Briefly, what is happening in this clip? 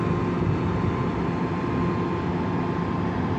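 Diesel engines of SANY mobile cranes running steadily under load during a tandem lift.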